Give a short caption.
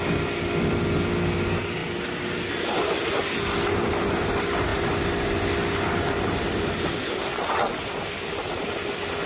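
Motorboat engine running steadily while the boat is under way, a constant drone under a rush of water and wind noise.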